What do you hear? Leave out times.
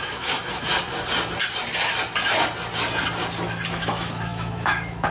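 Hand-tool building work: irregular scraping and knocking strokes, as of tools working wood or masonry, over a low steady hum.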